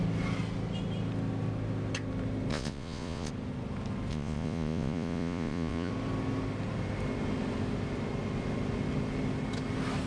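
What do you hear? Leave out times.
Daihatsu Xenia 1.3 manual's four-cylinder engine pulling steadily uphill, heard inside the cabin.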